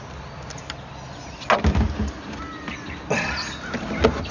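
A few sharp knocks and clatters, the loudest about two seconds in, from a caught channel catfish being handled over a plastic cooler.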